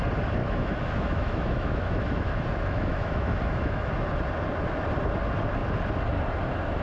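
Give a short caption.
Semi truck running and rolling slowly, a steady mix of engine and road noise picked up from outside the cab.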